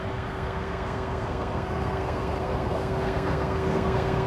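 Outboard boat motors running slowly at idle, a low rumble with a steady hum held throughout.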